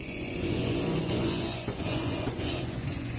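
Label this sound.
vehicle engine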